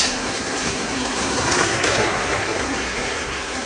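Outdoor street ambience on a handheld phone while walking, with a click near the start and a swell of noise about two seconds in that fades again.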